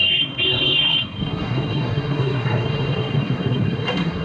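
A vehicle horn honks twice in quick succession, each about half a second long, over the steady din of street traffic.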